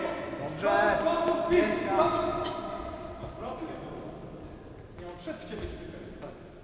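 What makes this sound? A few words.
voices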